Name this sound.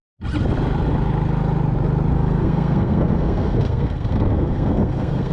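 engine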